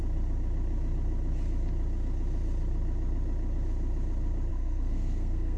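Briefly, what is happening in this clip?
Steady low rumble inside a car's cabin, the engine idling, with a few faint soft rustles.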